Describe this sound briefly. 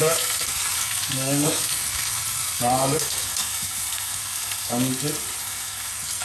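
Crushed garlic sizzling in hot coconut oil as it is spooned into a large aluminium pot: a steady frying hiss.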